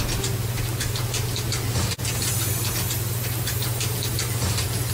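Typing on a computer keyboard: faint, irregular key clicks several a second, over a steady low hum.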